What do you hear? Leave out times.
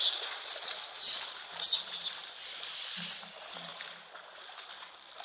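Herd of Cape buffalo wading through a waterhole.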